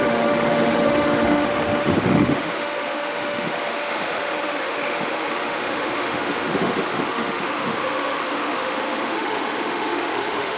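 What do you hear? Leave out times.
JR Kyushu 415 series electric train with a steady mechanical whir.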